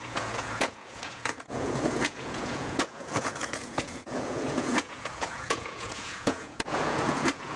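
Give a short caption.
Skateboard on concrete: wheels rolling with repeated sharp clacks and knocks, and loud board pops and slaps from a frontside bigspin attempt down a ten-stair.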